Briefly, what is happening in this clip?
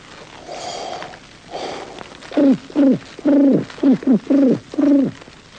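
Slow, rhythmic snoring breaths of the sleeping bear.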